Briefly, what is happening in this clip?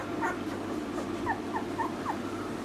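Twelve-day-old puppies squeaking and whimpering: many short, high squeaks, scattered and overlapping throughout, over a steady low hum.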